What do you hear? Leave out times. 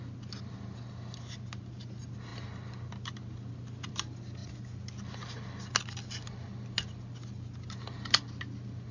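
Small metal tools, tweezers and a flat pry tool, clicking and scraping against a GoPro camera's metal frame and battery-holder shielding as a part is worked loose. There are a dozen or more faint, separate clicks at uneven intervals over a steady low hum.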